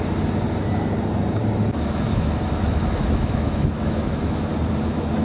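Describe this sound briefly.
Steady low rumble of vehicle engines and road traffic, with no sudden events.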